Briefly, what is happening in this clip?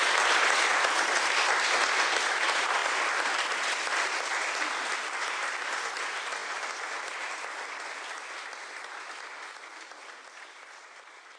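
Audience applauding.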